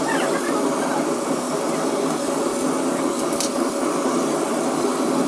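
Laser cutter running as it cuts plywood: a steady whirring noise, with a few sharp clicks near the end.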